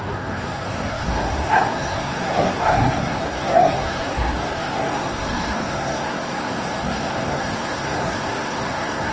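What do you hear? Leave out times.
Canister vacuum cleaner motor running steadily, blowing air out through its hose.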